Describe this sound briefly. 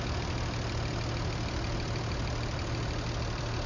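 1980 Toyota Land Cruiser FJ's 2F inline-six, converted to throttle-body fuel injection, idling steadily while warming up after a cold start.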